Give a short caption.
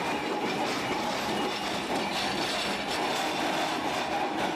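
Tosaden 600-series streetcars running on street track: steady rolling clatter of wheels on the rails.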